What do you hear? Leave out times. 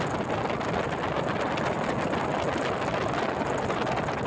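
Steady road and wind noise from a car cruising at highway speed, heard from inside the car: an even rushing with no distinct engine note or knocks.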